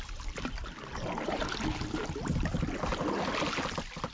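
Water sloshing and splashing around a small canoe under way, with uneven low thumps.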